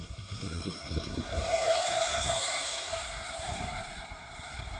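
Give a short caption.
Easy Iskra model jet's 50 mm electric ducted fan whining steadily in flight.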